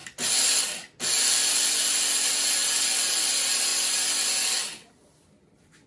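Electric blade coffee grinder grinding oats into flour. It runs in two short pulses, then in one continuous run that stops about four and a half seconds in.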